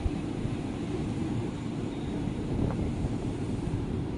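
Electric commuter train (KRL) rolling slowly along the platform: a steady low rumble with a faint constant hum, and wind on the microphone.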